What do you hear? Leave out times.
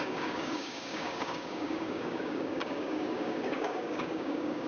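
Welded steel tube roll forming mill line running: a steady mechanical hum with scattered metal clicks and knocks.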